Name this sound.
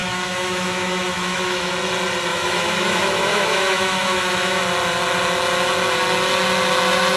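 drone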